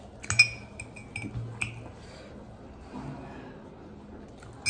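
A metal spoon clinking and scraping against a plate while scooping food, several sharp ringing clinks about half a second to two seconds in, the loudest near the start, and another just before the end.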